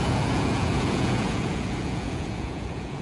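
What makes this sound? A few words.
ocean waves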